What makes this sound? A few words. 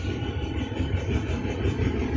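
diesel locomotive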